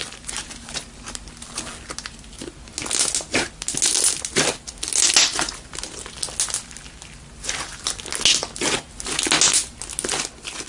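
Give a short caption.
Hands squishing and stretching slime, making dense runs of clicks and pops in two busy stretches.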